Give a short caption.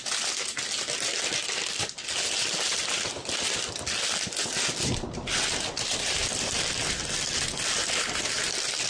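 Stiff brown wrapping paper crinkling and crumpling as hands fold and press it tight around a filter canister, with a few brief pauses.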